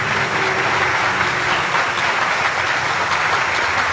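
Loud, steady rushing hiss like a jet of air, swelling in just before and holding evenly throughout.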